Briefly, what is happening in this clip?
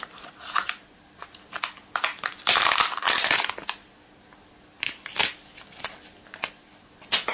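Wrapper of a chocolate surprise egg crinkling as it is unwrapped by hand, in irregular bursts with sharp clicks in between.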